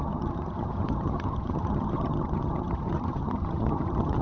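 Steady rumble of a moving car's engine and road noise, picked up by a dashcam's microphone, with no distinct impact.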